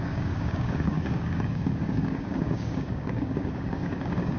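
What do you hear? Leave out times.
Diesel engine of a loaded logging truck running as it reverses slowly, with a few short hisses.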